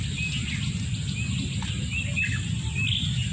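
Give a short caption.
Many small birds chirping over a steady low outdoor rumble, with a faint steady high tone throughout.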